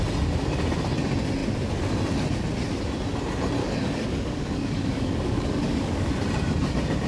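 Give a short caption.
Freight train cars rolling past at close range: steel wheels clattering on the rails over a steady low hum.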